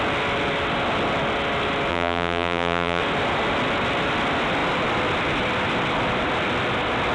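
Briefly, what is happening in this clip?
Electric motor and propeller of a Multiplex Xeno flying wing in flight, picked up by the onboard camera: a steady drone of several tones that drift slightly in pitch, over a loud rush of wind.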